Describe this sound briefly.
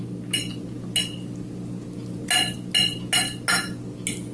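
Fork clinking against a plate as food is picked up: about a dozen short, light clinks.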